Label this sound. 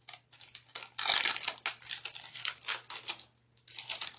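card pack wrapper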